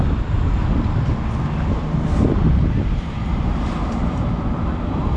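Steady wind rumble on the microphone of a moving electric bike, mixed with the noise of road traffic around it.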